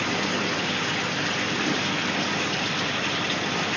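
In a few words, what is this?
aquarium water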